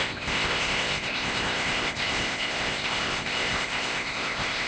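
Loud, steady engine-room noise of running machinery, with a high, even hiss over it. Faint clinks of the chain hoist come roughly once a second as the engine block is hauled up.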